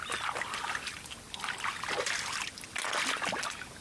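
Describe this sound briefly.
Hands groping and splashing in shallow muddy water while feeling through the mud for snails: irregular sloshing and squelching.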